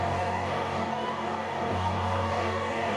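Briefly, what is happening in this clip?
Small motor of a Raitool 8-in-1 mini machine running steadily, spinning an abrasive sanding disc.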